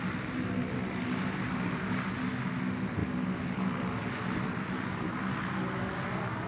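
Steady drone of several C-130 Hercules turboprop engines and propellers as the aircraft taxi in a line, with a slight rise in pitch near the end.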